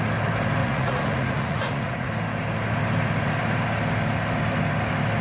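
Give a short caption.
Tracked horizontal wood grinder running steadily under load, its diesel engine and mill grinding tree stumps fed in by an excavator's grapple, with the excavator's engine working alongside.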